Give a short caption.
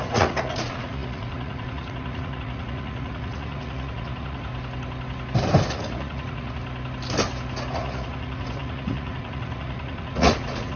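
Mack LR rear-loader garbage truck's diesel engine idling steadily, with loud clattering bangs as bulk junk is thrown into the Heil rear hopper.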